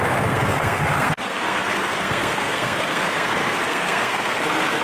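Heavy rain falling on open water: a steady, even hiss. A low rumble underneath cuts off abruptly about one and a half seconds in, leaving only the rain.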